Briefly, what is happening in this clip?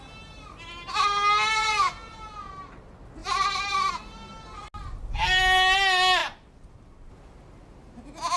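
Goats bleating.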